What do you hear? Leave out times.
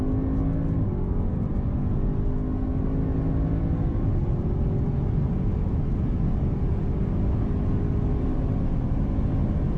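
Audi RS7's twin-turbo V8 at full throttle from a launch-control start, heard from inside the car, its note rising steadily through the gears.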